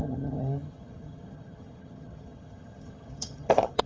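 A short, low, pitched vocal sound, like a hum or moan, lasts about a second at the start. Near the end come two sharp clicks.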